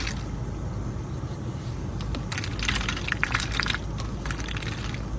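A white domestic duck dabbling its bill in a plastic cup of water: quick clusters of clicking and crackling as the bill works against the cup and the water, thickest in the middle and again near the end, over a steady low rumble.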